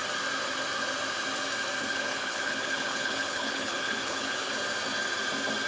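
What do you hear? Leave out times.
Laguna bandsaw running.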